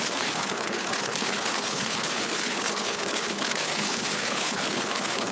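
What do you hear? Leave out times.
Drifter ultralight aircraft's engine running steadily at cruise power in flight, a constant drone, with heavy wind rush over the microphone.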